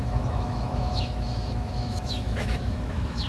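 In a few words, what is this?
bird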